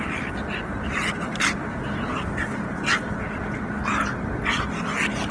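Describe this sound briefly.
A German Shorthaired Pointer and a coyote-hybrid dog play-wrestling: a dozen or so short, sudden dog noises and scuffles in an irregular run, over a steady low hum.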